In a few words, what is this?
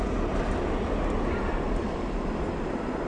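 traffic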